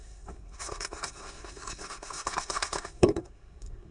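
Scratchy rustling and light clicking of hands working at a kitchen counter over a bowl of seasoned chicken pieces, with one louder knock about three seconds in.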